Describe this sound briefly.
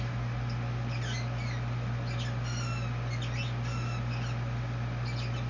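Caged pet birds chattering in short, high chirps, some falling in pitch, in scattered bouts.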